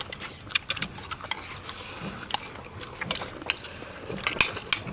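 Metal spoons clinking and scraping against plates and a metal serving tray during eating, in scattered sharp clicks, the loudest a few near the end, with some chewing between them.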